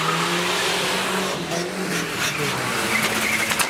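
Modified Volvo 940's engine revving as the car moves off, its note shifting up and down.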